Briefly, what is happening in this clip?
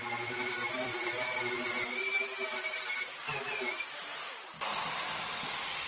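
Angle grinder with a twisted-wire wheel brushing sheet steel down to bare metal. The motor whine wavers in pitch as the wheel is pressed on and eased off.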